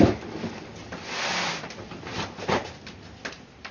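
A cloth swishing as it is drawn across a cloth sheet on the floor, with a few soft knocks from a metal plate and basin being handled.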